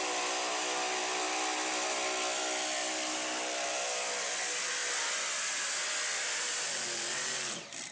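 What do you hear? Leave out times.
Mini-class pulling tractor's engine at full throttle, pulling the weight sled.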